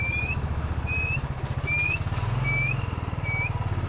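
Motorcycle engine running steadily at low speed, with short rising whistles repeated about every 0.7 seconds, seven in all.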